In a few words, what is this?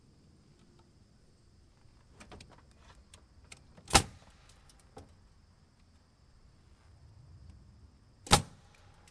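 nail gun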